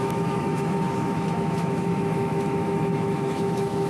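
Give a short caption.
Airbus airliner's jet engines at taxi idle, heard inside the passenger cabin: a steady hum with a steady whine, unchanging in pitch, with a few light clicks now and then.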